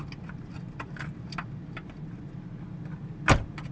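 Plastic NOx and O2 sensor wiring connectors being handled and unclipped from their plastic bracket: scattered small clicks and rattles, with one sharper snap about three and a half seconds in.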